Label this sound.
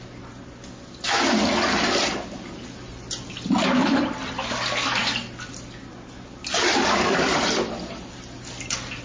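pouring liquid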